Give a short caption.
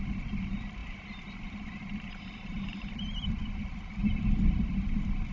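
Wind buffeting the nest camera's outdoor microphone: a low, uneven rumble that swells and fades in gusts.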